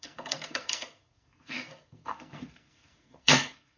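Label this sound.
cordless drill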